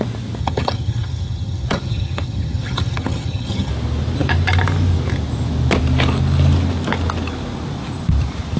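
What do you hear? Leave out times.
Hammer knocking on the wooden form boards and stakes around a freshly set concrete slab, tapping the forms loose.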